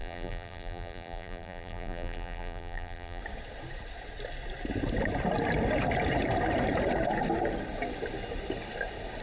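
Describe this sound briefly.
Scuba diver's exhaled breath bubbling out of the regulator underwater.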